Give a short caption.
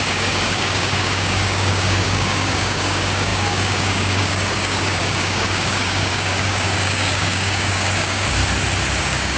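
Artificial garden waterfall pouring into a pond: a loud, steady rush of falling and splashing water.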